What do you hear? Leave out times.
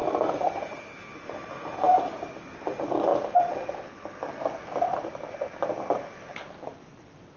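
Lego Technic legged walker stepping across a hard wooden floor.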